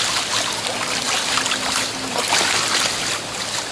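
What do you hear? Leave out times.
Water splashing in a live-fish tank as a small shark is chased and scooped up in a plastic dip net, over the steady trickle of the tank's running water.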